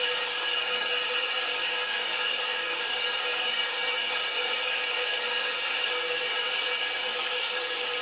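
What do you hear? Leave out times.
Three-phase electric motor running steadily, driven by a Delta 30 HP inverter (variable-frequency drive), with a steady high whine over its hum. This is the repaired drive working under test.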